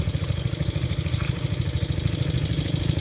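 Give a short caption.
An engine running steadily, a constant low rumble with an even pulse.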